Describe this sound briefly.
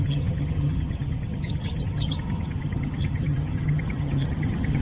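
Small birds chirping in scattered short calls over a steady low background rumble.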